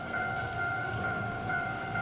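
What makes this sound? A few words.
crossing bell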